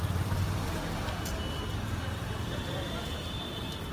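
Street traffic noise with a steady low engine hum, strongest at first and easing off after about a second.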